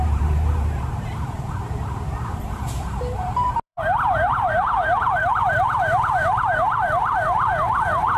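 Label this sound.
siren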